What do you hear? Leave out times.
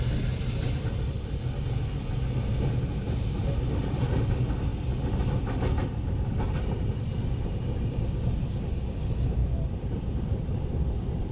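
1925 W2-class electric tram running along the track: a steady low rumble of wheels on rails, with occasional clicks.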